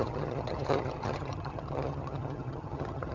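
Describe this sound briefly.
Motorcycle engine running steadily while riding a rough dirt-and-stone track, with frequent short knocks and rattles from the bumps.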